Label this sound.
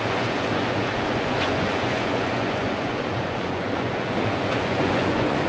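ocean surf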